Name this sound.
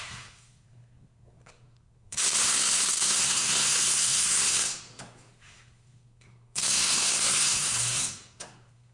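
welder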